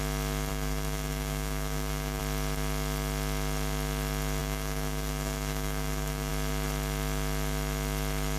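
Steady electrical mains hum, a low buzz with a ladder of overtones above it, unchanging throughout.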